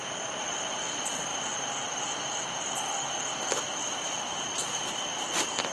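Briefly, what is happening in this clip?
Steady high-pitched chorus of night insects.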